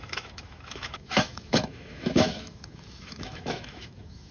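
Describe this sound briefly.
Camping gear being handled: irregular metal clinks and sharp knocks with bursts of rustling.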